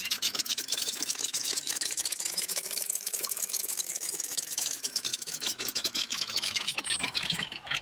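Plastic spirograph gear wheels rolling around toothed rings with pens pressed in their holes: a rapid, steady clatter of gear teeth clicking and pen tips scratching on paper. It drops away about seven and a half seconds in, leaving a few scattered clicks.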